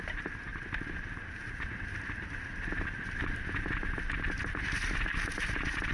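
Wind buffeting the microphone of a camera moving fast along a dirt trail, with a dense run of small knocks and rattles from the travel over the ground. It grows busier and louder about two-thirds of the way through.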